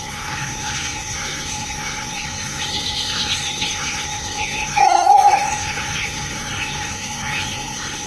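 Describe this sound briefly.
Tropical forest ambience: a steady high insect whine and regularly pulsing insect chirps under constant bird twittering. A short falling call.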